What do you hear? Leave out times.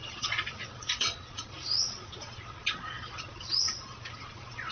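Hand-eating sounds: fingers scooping and squeezing wet pakhala rice in steel bowls, with scattered sharp clicks and taps of fingers against the metal.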